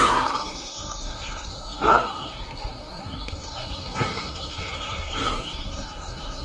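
Rustling swishes of movement through grass. The loudest comes right at the start, another about one and a half seconds in, and a few fainter ones follow, with thin high chirps behind them.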